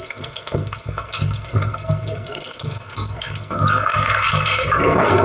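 Marinated chicken pieces sizzling and crackling in hot oil in a steel kadai, a fine hiss full of small pops. A louder knock and scrape about five seconds in.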